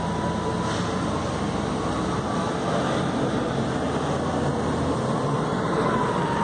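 Road traffic noise from cars and a van creeping past close by, engines running. A steady high whine runs through it and sinks a little in pitch near the end.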